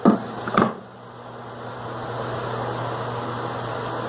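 Handling of a smartphone and its box: a short rustle, then one sharp click about a second in as the phone is set down. This is followed by a faint steady hiss with a low hum.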